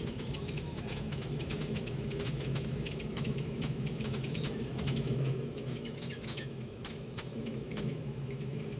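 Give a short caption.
Hummingbirds at feeders.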